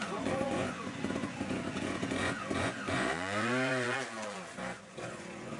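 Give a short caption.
Trials motorcycle engine revving up and down in repeated bursts as the bike climbs over rocks.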